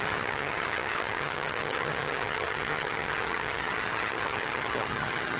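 An audience clapping in steady, sustained applause, with a low steady hum underneath.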